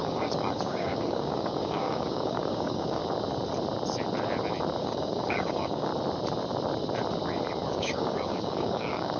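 Steady rushing noise inside a vehicle cabin, with faint light ticks scattered throughout.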